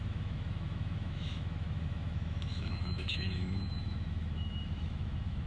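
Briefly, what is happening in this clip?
Steady low hum of a bus's engine and running noise, heard from inside the passenger cabin, with faint voices in the background.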